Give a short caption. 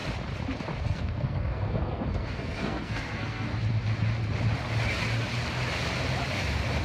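Wind buffeting the microphone over the rush and slap of choppy sea water from aboard a small center-console motorboat.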